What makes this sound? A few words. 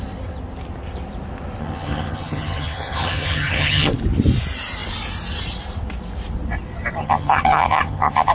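goose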